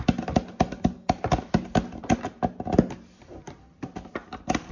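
Quick, sharp plastic clicks and taps as a doll is pressed step by step onto the step-activated floor of a toy playset, which pops the plastic flowers open. Several clicks a second for about three seconds, then fewer and more spread out.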